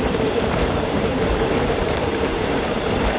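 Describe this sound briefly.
Express passenger train running at speed, heard from aboard a coach through an open window: a steady rumble of wheels on rails with rushing air.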